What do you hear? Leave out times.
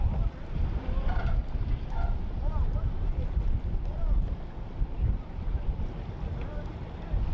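Wind buffeting the microphone: a loud, steady low rumble.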